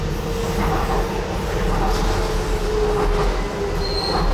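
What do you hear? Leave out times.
Docklands Light Railway train running, with a steady rumble and clicks of wheels on rail under an electric motor whine that slowly falls in pitch as the train slows towards Canning Town.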